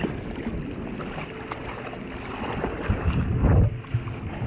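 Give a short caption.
Wind buffeting the microphone over lapping shallow water, broken by splashing from a big hooked bluefish thrashing at the surface.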